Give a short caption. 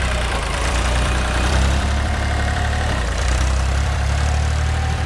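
Ford 1710 compact tractor's three-cylinder diesel engine running as the tractor drives about.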